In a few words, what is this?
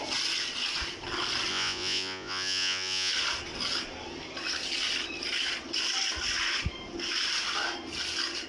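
trowel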